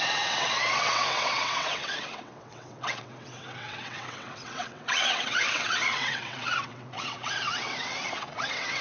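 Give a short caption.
Traxxas 4x4 RC short-course truck's electric motor whining, its pitch rising and falling with bursts of throttle and cutting out briefly several times as the truck is driven over dirt jumps.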